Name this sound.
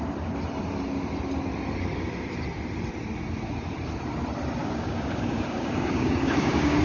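vehicle engine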